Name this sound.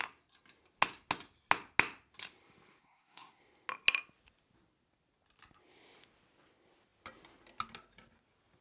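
hammer on anvil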